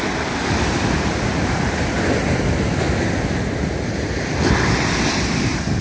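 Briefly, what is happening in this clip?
Surf breaking and washing up a sandy beach, with wind buffeting the microphone.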